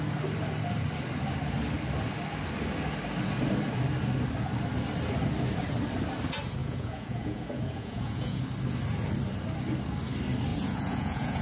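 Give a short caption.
Experimental noise performance: a loud, steady low drone with a rough, engine-like buzz and hiss above it, played through an amplifier from percussion objects, without distinct strikes.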